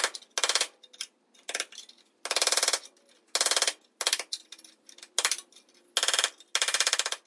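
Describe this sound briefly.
Pneumatic air hammer with a long chisel bit, fired in about seventeen short bursts against sheet steel. It is chiselling a rusty rocker (sill) section free where it is spot-welded underneath.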